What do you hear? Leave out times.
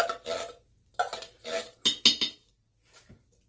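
Large metal can of baked beans knocked and scraped while held upside down to empty it.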